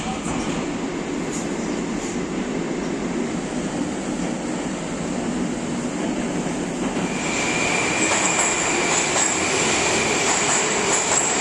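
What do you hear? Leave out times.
Moscow Metro train running, heard from inside the car: a steady rumble of wheels on rail with some clickety-clack and wheel squeal.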